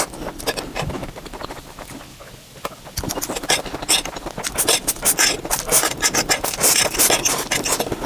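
Close-miked slurping and chewing of sauced instant noodles: quick wet smacks and sucking clicks. They thin out for a moment about one and a half seconds in, then come thick and fast through the second half.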